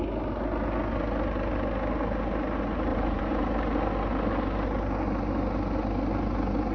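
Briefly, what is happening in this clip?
Helicopter flying low overhead.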